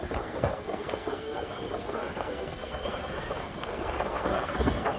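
Electric pit bike riding off: rough wind and tyre noise with a faint high motor whine, getting louder from about four seconds in as it picks up speed.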